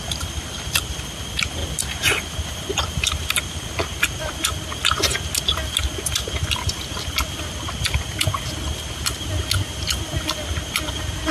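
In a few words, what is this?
chewing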